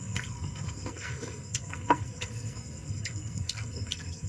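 Crickets chirping steadily in a high, fast pulse, with faint eating sounds over it: chewing and scattered small clicks, one sharper about two seconds in.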